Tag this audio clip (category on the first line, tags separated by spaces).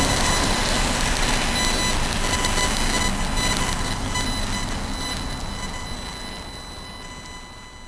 Sound effects > Vehicles
away car drive Tascam-brand Tascam-DR-05 Tascam-DR05 toyota-highlander